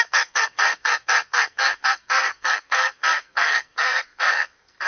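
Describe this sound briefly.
Red junglefowl hen cackling.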